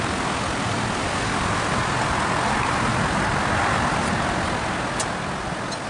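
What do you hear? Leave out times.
Steady outdoor background noise, like distant road traffic, with a handful of short sharp knocks and clicks: a steel bevel square and pencil being set down and tapped against a pressure-treated pine beam while marking it out.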